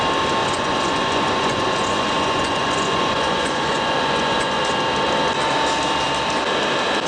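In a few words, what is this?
egg grading machine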